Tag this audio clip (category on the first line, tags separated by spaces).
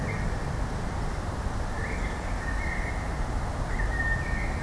Soundscapes > Nature
alice-holt-forest artistic-intervention data-to-sound Dendrophone field-recording modified-soundscape natural-soundscape phenological-recording raspberry-pi sound-installation soundscape weather-data